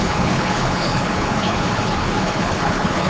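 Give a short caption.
Steady mechanical hum of a restaurant kitchen's ventilation.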